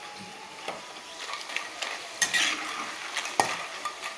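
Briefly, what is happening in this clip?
Jackfruit strips deep-frying in hot oil in an aluminium kadai, sizzling steadily.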